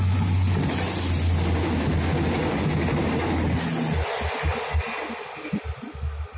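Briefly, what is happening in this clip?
Passenger train approaching and passing close by at speed.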